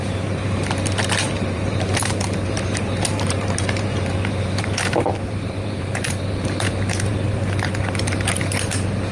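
Scattered light clicks and taps from handling a makeup palette and brush, with one louder knock about four and a half seconds in, over a steady low hum.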